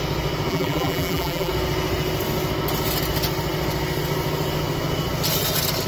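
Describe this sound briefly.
Diesel engine of a concrete pan mixer running steadily.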